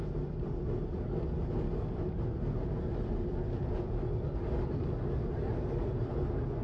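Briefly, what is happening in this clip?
W-class heritage tram running along the track, heard from inside the driver's cab: a loud, steady rumble of steel wheels on the rails.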